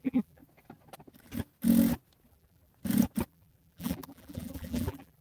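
Several short, irregular bursts of rustling and scraping as fabric and a zipper are handled and smoothed out. The loudest burst comes about two seconds in, and a longer rough stretch follows near the end.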